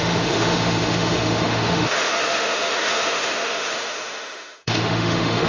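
Hot oil sizzling steadily in a frying pan as breaded bread pizza pockets are laid into it. About two seconds in the sound changes abruptly and fades out to silence, then cuts back in sharply near the end.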